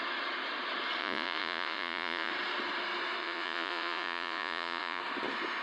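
Maxxi Bimo 102 rice combine harvester running steadily while it cuts and threshes rice, a constant machine drone with a faint steady hum.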